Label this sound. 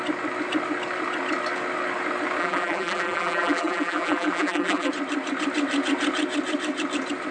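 metal lathe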